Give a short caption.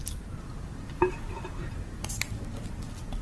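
Spatula scooping thick cream-cheese whipped cream and dropping dollops of it onto a sponge cake sheet: several short, scattered clicks and taps.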